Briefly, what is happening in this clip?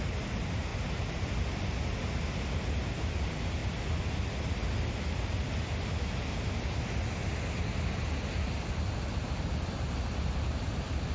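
Floodwater pouring over a dam's overflow spillway: a loud, steady rush of falling water. The reservoir is above its maximum capacity and spilling.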